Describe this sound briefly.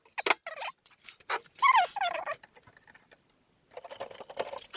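Intermittent clicks, scrapes and light knocks of bar clamps being set and tightened around the glued wooden laminations of a landing-net frame.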